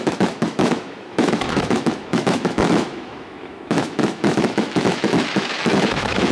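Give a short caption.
Aerial fireworks shells bursting: a quick volley of sharp bangs.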